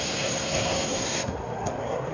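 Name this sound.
cordless drill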